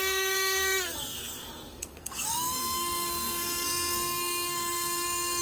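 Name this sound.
portable blender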